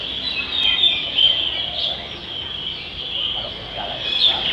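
Many small birds chirping and twittering at once, a steady high-pitched chorus, with a few louder chirps standing out about one and a half seconds in and near the end.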